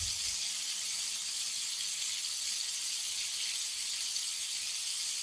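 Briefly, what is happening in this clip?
Water running steadily from the spout of a thermostatic bath mixer into a bathtub: an even hiss of falling water.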